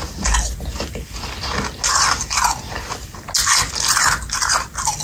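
Person chewing and crunching soft, powdery ice: a run of irregular crisp crunches, with one sharper crunch a little past halfway.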